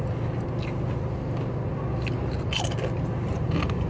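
A person chewing and biting into a taco, with a few short crunches and clicks, over a steady low hum.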